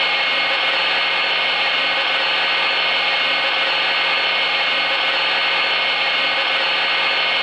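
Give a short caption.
O scale model diesel locomotive's sound system playing a steady diesel engine running sound, an even drone with a few constant whining tones on top.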